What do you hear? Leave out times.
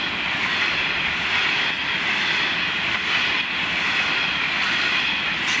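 A freight train hauled by EMD two-stroke diesel locomotives.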